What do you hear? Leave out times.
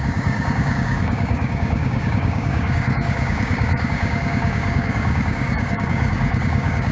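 Engine of a small water-well drilling rig running steadily with a fast, even low throb while it drills.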